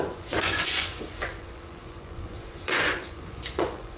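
Objects being handled on a desk: a few soft clatters in the first second, then a sharp knock about three seconds in and a smaller one near the end.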